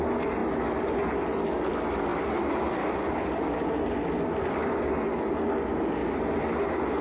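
Field of NASCAR Cup Series stock cars running at speed around the oval, their V8 engines blending into one loud, steady drone.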